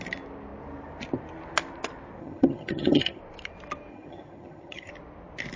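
Eggs being cracked against a bowl and dropped in: a scattered series of sharp taps and clicks, with the loudest cluster about two seconds in.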